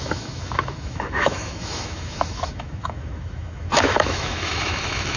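Scattered light clicks and knocks of objects being handled, with a sharper double knock about four seconds in.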